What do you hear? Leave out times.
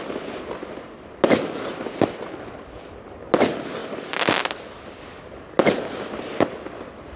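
Russkiy Feyerverk P7342 'Встречайте', a 16-shot firework battery of 1-inch (25 mm) calibre, firing shot after shot.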